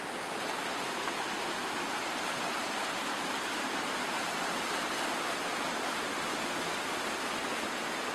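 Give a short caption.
Waterfall water cascading down over rocks: a steady, even rush.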